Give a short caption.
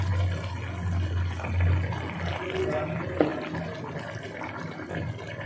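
A pot of spiced water with potatoes bubbling on high heat, a steady watery sound under a low hum.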